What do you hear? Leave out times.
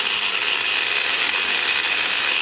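High-speed die grinder with a small burr running steadily as it cuts the aluminum around the exhaust valve guide of a cylinder head, with a high whine over a hiss.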